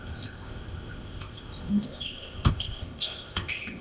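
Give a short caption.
Basketball shoes squeaking on the court surface as players cut and stop.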